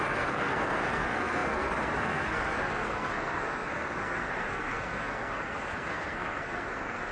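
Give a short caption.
Audience applauding.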